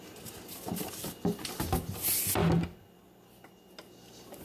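Kitchen handling noises: a few short knocks and clicks, the loudest about two and a half seconds in.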